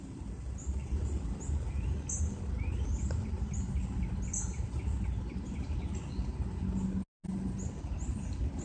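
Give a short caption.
Outdoor ambience: scattered short, high chirps over a steady low rumble.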